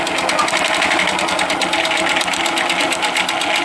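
Innova longarm quilting machine stitching a straight line: a steady, rapid, even run of needle strokes over the motor's hum, cutting off at the end.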